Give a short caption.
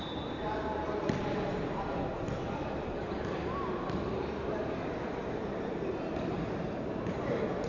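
Indistinct voices of players and spectators echoing through a large indoor sports hall.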